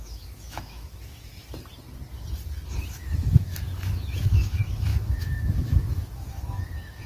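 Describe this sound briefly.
Outdoor ambience.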